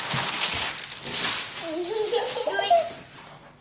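Clear plastic wrapping film crinkling and rustling as it is handled and crumpled for about two seconds, followed by a child's voice.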